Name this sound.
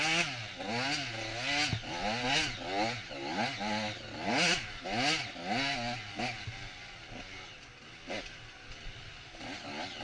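dirt bike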